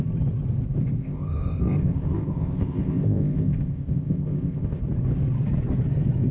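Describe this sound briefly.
Pax Company steel roller coaster train running along its track, the wheels rumbling steadily, with wind on the microphone.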